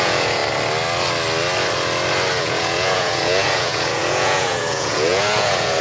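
Two-stroke chainsaw cutting through a felled tree trunk, its engine pitch rising and falling as the chain bites into the wood.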